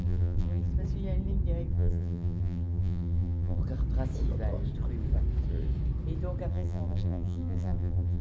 Brussels, Midi Station, on the way to Paris